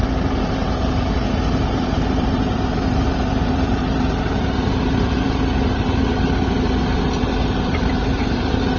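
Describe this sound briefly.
Engine of a compact 10x15 horizontal directional drilling rig running steadily with a constant hum while the rig drills.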